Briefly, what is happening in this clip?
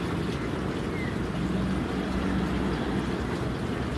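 Steady running and splashing of water in a backyard recirculating fish-farm system of tanks, filter barrels and plumbing.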